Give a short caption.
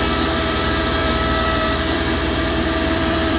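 DeWalt 618 router on a CNC machine running steadily as it carves grooves into an MDF panel. It is mixed with the constant drone of a shop vac holding the work down on a vacuum table.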